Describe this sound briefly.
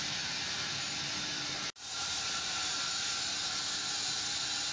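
A log band sawmill running, with a steady loud hiss and whine from the saw and its machinery as pine logs are fed through on the carriage.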